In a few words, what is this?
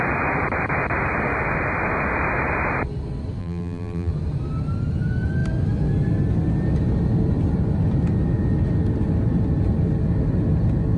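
jet engine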